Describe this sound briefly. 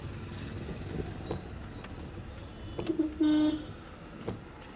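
Car driving through city traffic in monsoon rain, a steady road and engine noise with scattered ticks. Vehicle horns beep briefly several times.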